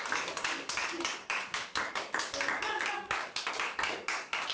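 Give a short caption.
A small group of people clapping, many quick, uneven hand claps with a few voices mixed in.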